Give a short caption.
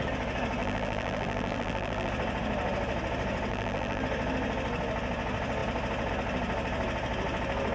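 Indistinct chatter from a gathering of people, with a few brief voices standing out, over a steady low mechanical hum.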